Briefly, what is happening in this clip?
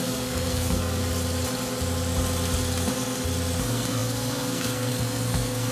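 Ribeye steak sizzling in a cast-iron grill pan: a steady frying hiss over a steady low hum.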